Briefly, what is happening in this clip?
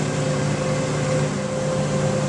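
John Deere 9996 cotton picker running steadily while picking cotton, a constant machine drone with a steady held tone over it.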